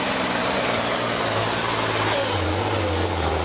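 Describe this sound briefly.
Diesel engine of a modified Volvo FH pulling truck running at full throttle under heavy load as it drags the weight sled.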